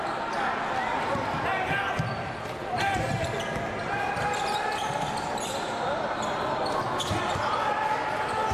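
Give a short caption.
Game sound from a basketball game in a gym: indistinct voices of players and spectators carrying through the hall, with a basketball bouncing on the hardwood floor.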